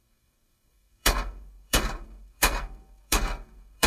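Framing hammer striking a steel driveshaft yoke five times, about one blow every 0.7 seconds, each with a short metallic ring. It is driving the old U-joint's bearing cups out of the yoke.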